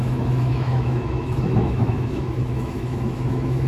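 Steady low hum over a constant rumble inside the carriage of a Queensland Rail electric suburban train.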